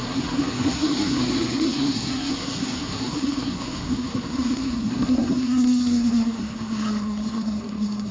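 Electric bike's motor whining steadily, its pitch slowly falling as the bike slows, over a rough rumble of wind on the microphone and tyres on wet pavement.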